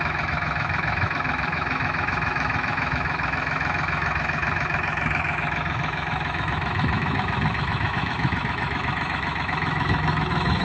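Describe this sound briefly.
Farmtrac tractor's diesel engine running steadily under load while it drags a rear leveling blade through sandy soil.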